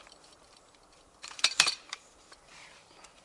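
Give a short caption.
Telescopic aluminium ladder being collapsed one section at a time, each section clacking down onto the one below.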